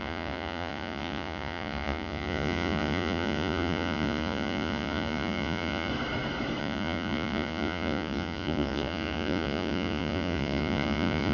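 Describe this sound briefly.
Crawler bulldozer pushing sand: its diesel engine runs steadily under load, with occasional clatter from the tracks.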